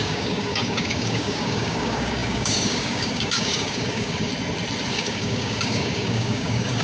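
A metal spatula clinks and scrapes against a steel karahi of curried minced meat a few times, over a steady low rumble.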